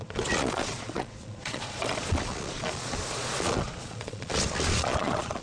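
Scattered thumps and rustling of people moving against a fabric office cubicle partition, with a sharp thump about two seconds in and a louder, scuffling rustle around four and a half seconds in.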